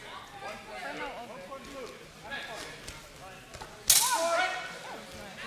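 Swords clashing in a single sharp strike that rings briefly, about three-quarters of the way through, over steady chatter from the hall.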